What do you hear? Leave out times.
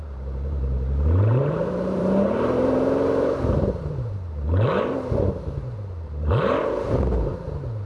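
Mercedes-Benz S65 AMG's twin-turbo 6.0-litre V12 revved about a dozen times through its quad exhaust tips. Each rev rises sharply and falls back to a low idle.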